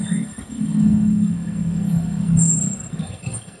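Low, steady engine hum of a motor vehicle that swells about half a second in and fades near the end, with a brief high squeak a little before the fade.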